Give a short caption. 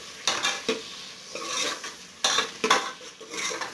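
Steel ladle stirring and scraping potato wedges around an aluminium pressure cooker, over the steady sizzle of hot oil frying them with onions and masala.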